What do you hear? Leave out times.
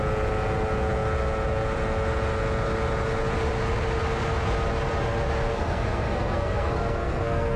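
Lambretta scooter engine running at a steady cruise, a held droning note over heavy wind rush on the microphone.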